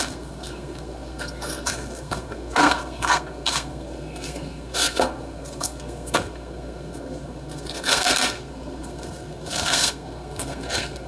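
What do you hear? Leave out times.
Air fryer basket handled at the counter.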